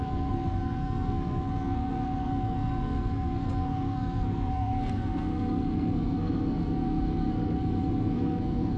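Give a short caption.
Steady drone of a jet airliner heard from inside the cabin.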